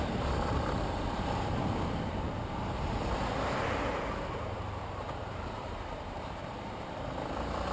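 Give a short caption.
Yamaha Lander 250's single-cylinder engine pulling away and accelerating up through the gears, its pitch climbing in steps.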